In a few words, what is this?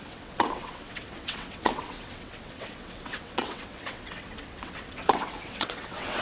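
tennis ball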